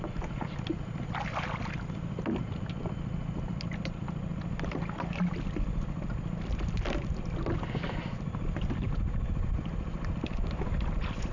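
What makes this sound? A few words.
water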